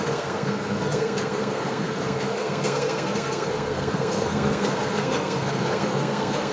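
Steady whir and hum of a cooling fan, with a few faint clicks.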